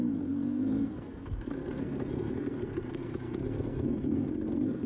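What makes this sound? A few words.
motorcycle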